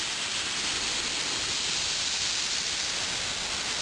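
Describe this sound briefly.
Grex Tritium airbrush with a 0.5mm nozzle spraying at 40 psi.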